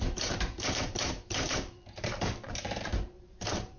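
Manual desktop typewriter being typed on: a quick run of sharp, uneven key strikes as the typebars hit the platen and type out a word.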